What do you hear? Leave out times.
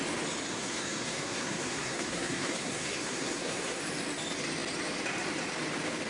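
Automatic padlock-body machining line running: a loud, steady mechanical din of motors and metal parts working.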